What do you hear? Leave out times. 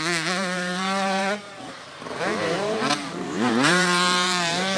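Motocross bikes riding one after another through a rutted dirt corner, engines revving up and down as the riders roll off and get back on the throttle.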